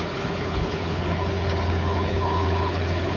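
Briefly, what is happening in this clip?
The diesel engine of a Bobcat T650 compact track loader runs steadily.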